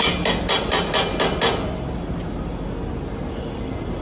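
Hammer tapping, a run of about eight quick, sharp knocks at roughly four a second that stops a little under two seconds in.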